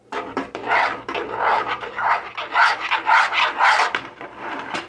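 Metal spoon stirring thick flour batter in a metal saucepan, scraping against the pan in quick rhythmic strokes, about two to three a second, that ease off near the end.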